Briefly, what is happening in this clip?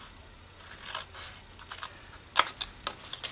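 Small craft scissors snipping through cardstock in a run of short, irregular cuts, cutting out the corner notches of a scored box template.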